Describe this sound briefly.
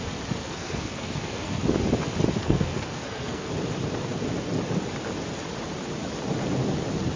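Steady rain hissing during a thunderstorm.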